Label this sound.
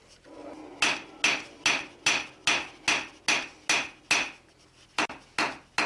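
hammer on anvil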